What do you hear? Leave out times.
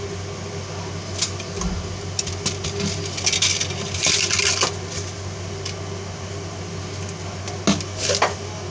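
Enamelled copper magnet wire being pulled and wound by hand around a toroidal transformer core during rewinding of the primary.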